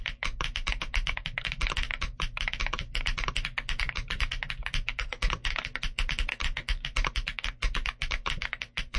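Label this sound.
mechanical keyboard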